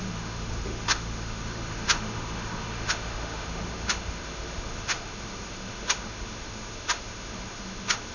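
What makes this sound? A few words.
clock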